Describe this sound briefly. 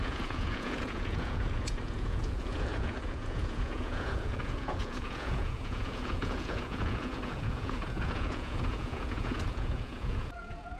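Wind buffeting the microphone and mountain bike tyres rolling fast over loose gravel, a continuous heavy rumble with scattered clicks and rattles.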